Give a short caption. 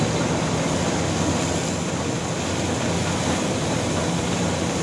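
Steady rushing of bulk coal pouring from a floating crane's loading chute into a ship's cargo hold, with a steady machinery hum underneath.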